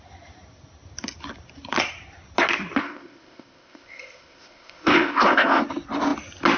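Hard plastic clicking and knocking as a Play-Doh tub and its lid are handled: a few scattered clicks at first, then a denser run of sharp knocks from about five seconds in.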